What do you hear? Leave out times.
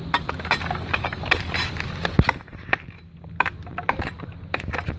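Knife blade chopping and prying into rotten tree bark.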